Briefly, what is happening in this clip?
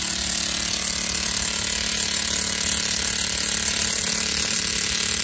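100 W backpack laser cleaner firing on a rusty metal plate, stripping the rust.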